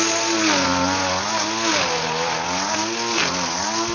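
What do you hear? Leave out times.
A small two-stroke string trimmer (weed eater) running while cutting grass, its high engine note rising and falling as the throttle is worked.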